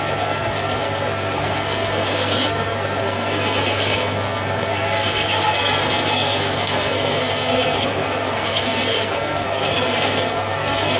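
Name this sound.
lathe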